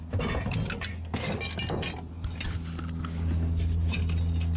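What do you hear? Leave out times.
Ceramic plates and broken crockery clinking and clattering as they are picked up and shifted about in a metal dumpster, in many separate knocks and chinks.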